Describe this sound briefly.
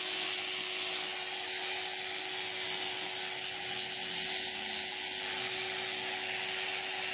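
Electric angle grinder with a thin cut-off disc.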